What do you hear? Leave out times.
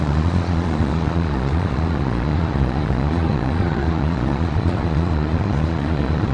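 Downtown street traffic: a steady low rumble of cars and other vehicles passing.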